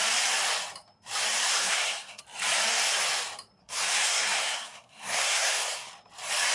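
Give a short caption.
Carriage of a Silver Reed SK160 mid-gauge knitting machine slid back and forth along the metal needle bed, with no yarn knitting.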